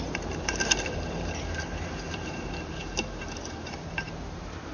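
Teaspoon clinking against a small glass tea glass while stirring tea: a run of light, irregular clinks, each leaving a faint glassy ring, the loudest about a second in and again about three seconds in.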